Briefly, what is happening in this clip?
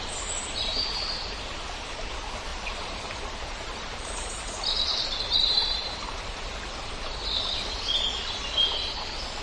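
Birds chirping and singing in short, scattered phrases over a steady background hiss.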